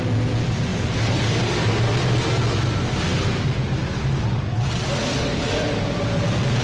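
Several demolition derby cars' engines running together, a loud, continuous engine racket whose pitch rises and falls as the cars drive and manoeuvre on the arena's dirt floor.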